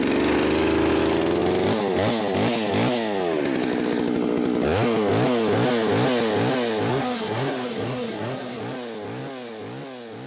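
Perla Barb 91.6cc two-stroke chainsaw firing on a pull of the starter cord from a cold start and running at fast idle. After a couple of seconds its speed starts surging up and down, about twice a second, as it warms up; the sound fades toward the end.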